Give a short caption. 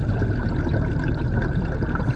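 A scuba diver breathing through a regulator, heard underwater.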